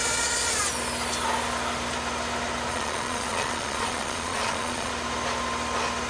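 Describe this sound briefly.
Benchtop milling machine running.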